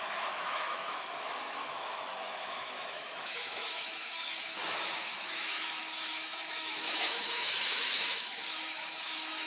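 Steady mechanical noise with faint steady tones, and a louder hiss of about a second near seven seconds in.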